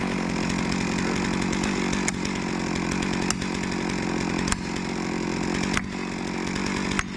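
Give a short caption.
Stihl MS660 Magnum two-stroke chainsaw running at high revs and cutting wood.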